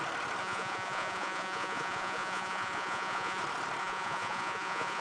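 Small red-and-grey Massey Ferguson tractor engine running steadily and loud, held at constant speed on a dynamometer test bench.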